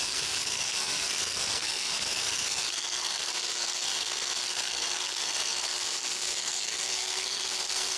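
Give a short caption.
Biax electric power scraper running steadily, its reciprocating blade scraping the metal dovetail of a planer cross slide.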